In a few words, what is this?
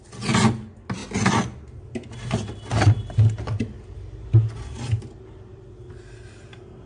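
frost scraping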